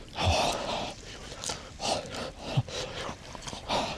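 A man eating hot fish and chips with a fork from a frying pan: chewing sounds and a few light clicks, with two short low vocal sounds, about half a second in and nearly three seconds in.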